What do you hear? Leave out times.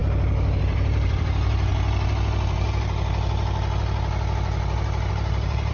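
A 2021 Aprilia Tuono V4 1100's V4 engine idling steadily.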